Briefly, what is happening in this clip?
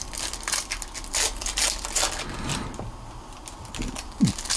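Panini Rookies & Stars football card packs being torn open by hand, the wrappers crinkling and tearing in faint bursts of crackling on and off, with cards handled between them.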